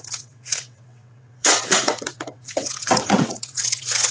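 A few light clicks, then, from about one and a half seconds in, dense crinkling and tearing of a foil card-pack wrapper being pulled open by hand.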